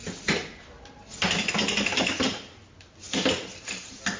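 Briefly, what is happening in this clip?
Dynamixel AX-18A servos in a Bioloid GP humanoid robot's legs whirring and buzzing in about five short bursts as the robot steps and kicks at a ball.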